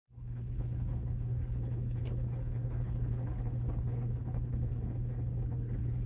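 Steady low drone of the Taima ferry's engines heard inside a cabin, coming in a moment after a brief silence and holding level, with a few faint clicks.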